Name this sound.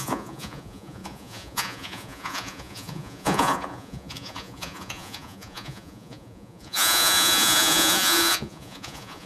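cordless drill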